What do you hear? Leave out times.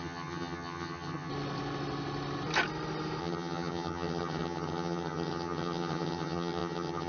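VCR fast-forwarding a VHS tape.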